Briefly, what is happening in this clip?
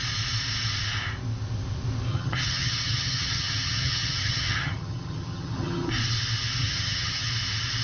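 CNC tool and cutter grinder running its probing cycle to measure the drill's diameter.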